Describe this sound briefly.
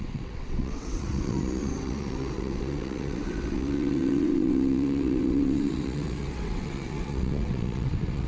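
Chiltern Railways Class 168 diesel multiple unit pulling away from the platform.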